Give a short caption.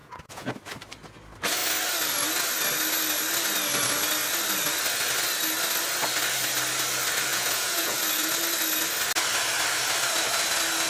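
Bosch electric drill, clamped on the bench, running steadily with a polishing wheel in its chuck as a small metal weight is held against the spinning wheel.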